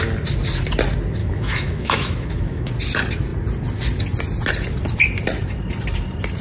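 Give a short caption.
Pickleball paddles striking a hard plastic ball in a net exchange of dinks.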